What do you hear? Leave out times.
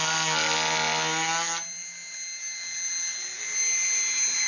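PROXXON MSG electric carver running with a steady high whine.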